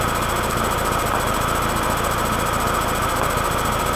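Steady hiss of background microphone noise with a faint tick twice, about two seconds apart; no sound of the pipe smoking stands out.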